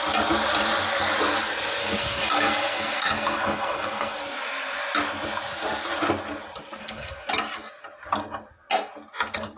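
Metal ladle stirring chicken pieces in an aluminium pressure cooker, scraping and clinking against the pot's sides several times, over a steady hiss of the chicken cooking in oil that stops about two-thirds of the way through.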